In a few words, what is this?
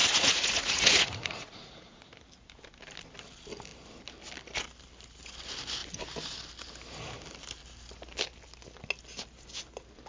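paper wrapper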